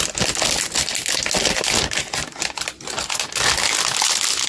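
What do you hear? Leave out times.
Clear plastic kit bag crinkling and rustling as it is handled and the grey plastic sprues are taken out of it.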